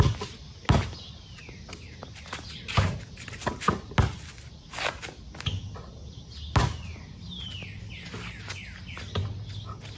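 A basketball bouncing on a concrete pad in sharp separate smacks, two close together near the start and a loud one about six and a half seconds in. Birds chirp in short falling notes between the bounces.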